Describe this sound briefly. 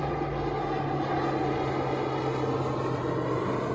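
Low-flying fixed-wing airplane passing overhead.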